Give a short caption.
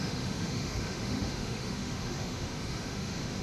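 Double-decker electric multiple-unit train running past along the platform: a steady rumble of wheels on rail.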